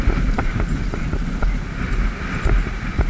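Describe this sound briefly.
Hoofbeats of a ridden horse moving across grass, a steady run of irregular low thumps with wind buffeting the microphone.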